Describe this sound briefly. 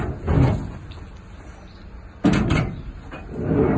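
Aluminium chequer-plate drawers in a van's rear racking being slid along their runners and pushed shut.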